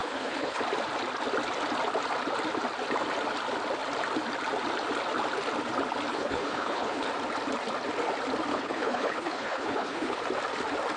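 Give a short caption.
Shallow river running over rocks: a steady babbling rush of water.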